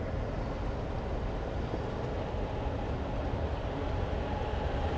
Dekerta, Kraków, Poland - (754 XY) Rooftop window atmo
Recording consists of automated opening a rooftop window, evening atmosphere, and closing back the window.
XY stereo recording made with Rode NT4 on Tascam DR100 MK3.